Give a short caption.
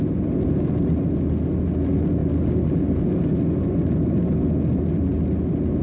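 Steady low drone of a Boeing 737-700 in the climb after takeoff, heard inside the cabin: its CFM56-7B turbofan engines and the rush of air over the fuselage.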